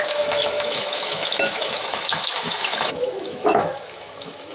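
Batter-coated prawns deep-frying in hot oil in a wok, a dense crackling sizzle. About three seconds in, the sizzle drops abruptly to a quieter level, and a single sharp knock follows shortly after.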